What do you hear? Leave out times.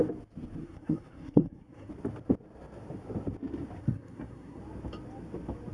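Scattered knocks and bumps of things being handled in a small boat cabin, a few of them sharp, over a steady low hum.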